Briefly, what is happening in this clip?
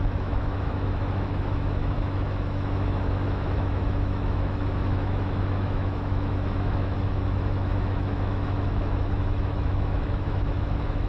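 Motorcycle on the move at a steady speed: an engine hum held at one pitch under a constant rush of noise, with no change in pace.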